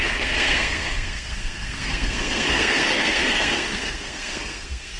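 Edges of skis or a snowboard hissing and scraping across packed, groomed snow on a downhill run, the hiss swelling twice as the turns load up. A low rumble of wind on the microphone runs underneath.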